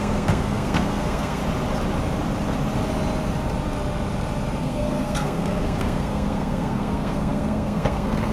Centre, Ottignies-Louvain-la-Neuve, Belgique - Construction works
Huge construction works, with a lot of cranes and something like 40 workers.